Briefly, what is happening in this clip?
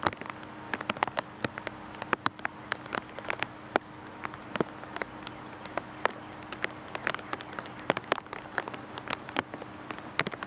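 Steady rain falling on foliage.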